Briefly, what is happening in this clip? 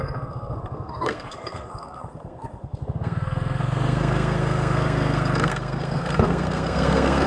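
Motorcycle riding along a rough village road, its engine running under wind noise and frequent knocks from road bumps on the handlebar-mounted camera.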